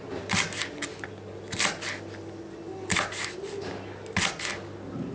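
Knife chopping green beans on a plastic cutting board: five sharp chops, about one every second and a quarter, each blade stroke slicing through a few beans and hitting the board.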